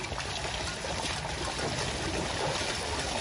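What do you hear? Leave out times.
A pair of yoked oxen wading through flooded rice-paddy mud and dragging a wooden plough, with continuous sloshing and splashing of water and mud and small scattered clicks.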